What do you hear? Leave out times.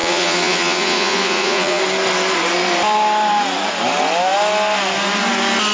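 Several chainsaws with carving bars running at once, their engines revving up and down at shifting pitches over a steady lower drone.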